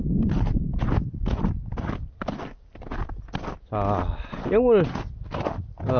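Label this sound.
footsteps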